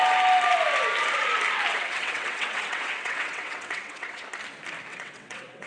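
Audience applauding and cheering, loud at first and dying away over several seconds to a few scattered claps. A held cheer or note slides down in pitch in the first second or so.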